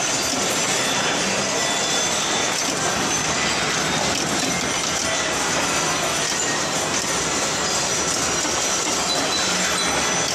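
Steady clatter of electromechanical pinball machines: irregular sharp clicks of relays, bumpers and flippers over a dense, continuous background hubbub of a busy hall.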